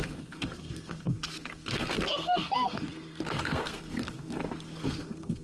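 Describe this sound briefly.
Jet ski engine idling with a steady low hum, under irregular knocks and clatters.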